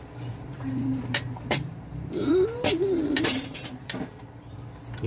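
Sharp metal clicks and clinks of a guide fence being fitted and clamped onto a Hikoki electric planer, with the planer's motor off. A short wavering voice-like hum comes about two and a half seconds in, between the clicks.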